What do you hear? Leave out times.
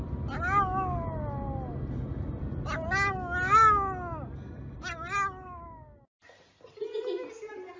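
Pomeranian howling in a car: four long howls, each sliding down in pitch, over the steady low rumble of the car on the road.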